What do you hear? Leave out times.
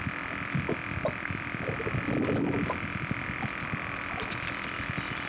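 Underwater sound picked up by a GoPro held below the surface: a steady muffled hum with frequent clicks and crackles.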